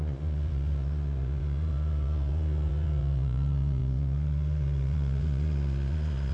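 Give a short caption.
Kubota mini excavator's diesel engine running steadily while its grapple lifts and swings logs. The engine note briefly drops in pitch a few times as the hydraulics are worked.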